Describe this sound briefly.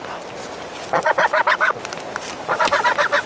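Domestic white goose honking close up.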